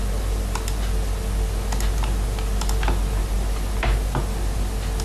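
Scattered, irregular clicks of a computer keyboard and mouse, about eight in all, the sharpest about three and a half seconds in, over a steady low electrical hum.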